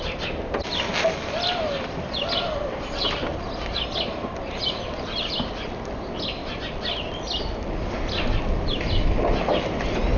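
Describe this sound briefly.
Small birds chirping over and over.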